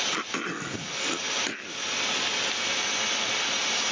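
Steady rush of cockpit noise in an Embraer Legacy 600 business jet in flight: airflow and cabin air over the engines' drone, with a thin steady high tone running through it.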